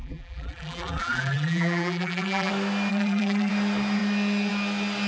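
Electric power sander switched on. Its motor spins up with a rising whine over about a second, then runs on at a steady high speed. A few light knocks come just before it starts.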